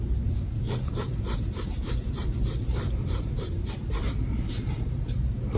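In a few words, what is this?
pencil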